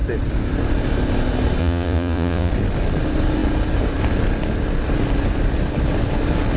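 Motorcycle engine running steadily at highway cruising speed, with a heavy low rumble of wind on the microphone.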